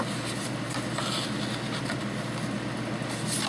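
Cardstock being handled while hand-stitching with needle and thread: a few short rustles and taps, about five in four seconds, over a steady low hum.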